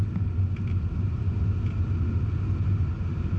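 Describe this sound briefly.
Mercedes-Benz CLK 430's 4.3-litre V8 and tyre noise heard from inside the cabin.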